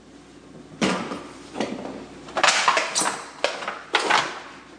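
Disposable aluminium foil roasting pan handled and slid across a wooden cutting board: after a quiet start, a run of sharp crinkling clatters and knocks, the busiest cluster a little past the middle.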